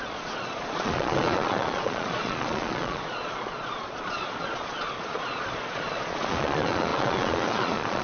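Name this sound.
ocean waves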